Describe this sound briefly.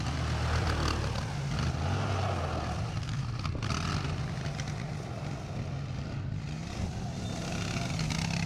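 Quad bike engine running as it is ridden on ice, rising and falling with the throttle.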